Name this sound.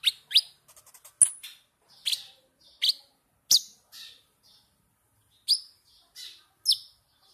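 sunbird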